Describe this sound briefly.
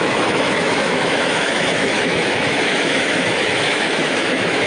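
A passenger train rolling past close by.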